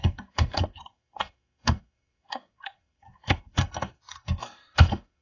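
Keystrokes on a Commodore 64 keyboard: a run of sharp key clicks at uneven spacing, about fifteen in all, bunched in short flurries with brief pauses between.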